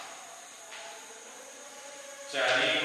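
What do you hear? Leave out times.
A man speaking in a lecture in Odia, with the speech pausing and resuming.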